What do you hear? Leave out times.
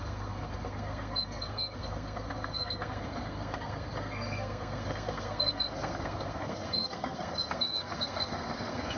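Crawler bulldozer's diesel engine running steadily as the machine works soil, with short metallic clinks from its tracks.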